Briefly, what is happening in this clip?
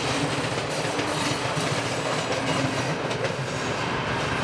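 MÁV class M41 diesel locomotive passing with an express train of coaches.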